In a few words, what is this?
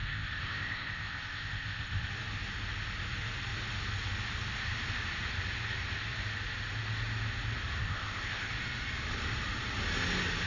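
ATV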